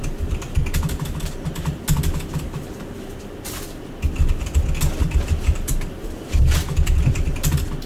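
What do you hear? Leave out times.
Typing on a computer keyboard.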